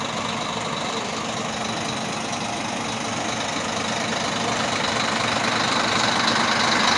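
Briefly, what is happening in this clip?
Scania coach's diesel engine idling steadily.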